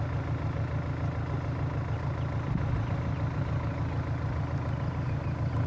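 Boat engine running steadily at a constant speed, a low even drone, with one brief tick near the middle.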